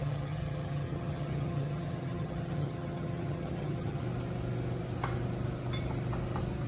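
Steady low mechanical hum of kitchen equipment with a soft hiss of pans frying over it; a light clink about five seconds in.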